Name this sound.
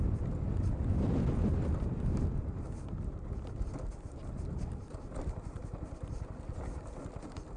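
motorcycle engine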